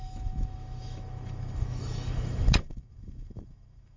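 The flip-up rear liftgate glass of a GMC Envoy being swung down and shut: handling noise builds, then one sharp slam a little under three seconds in, followed by a couple of faint clicks.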